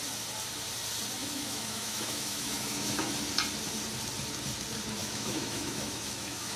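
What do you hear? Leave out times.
Marinade-basted goat satay sizzling on glowing charcoal, with a few sharp pops over the steady sizzle.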